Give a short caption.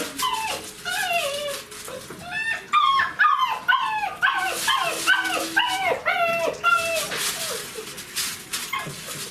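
Czechoslovakian wolfdog puppies yipping and whining in play: a quick run of high calls, each falling in pitch, with clicks and knocks among them.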